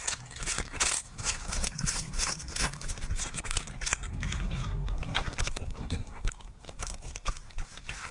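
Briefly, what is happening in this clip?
A dog chewing and crunching through a red prawn, shell and all, close to a microphone: a continuous run of quick, crisp crunches.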